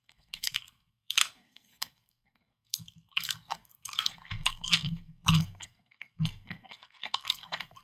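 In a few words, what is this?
chewing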